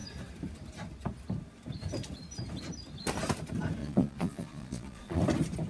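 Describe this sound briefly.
Boxing gloves landing punches, and feet moving on wooden decking, during sparring: a run of sharp thuds at irregular intervals.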